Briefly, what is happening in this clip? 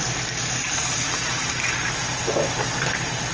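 Mixed vegetables sizzling steadily in olive oil in a nonstick frying pan, with a few short clicks and taps as eggs are cracked and dropped into the pan.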